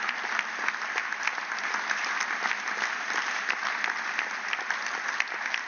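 Applause from a large seated audience: many people clapping at once, steady and dense throughout.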